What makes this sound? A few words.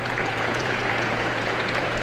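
applause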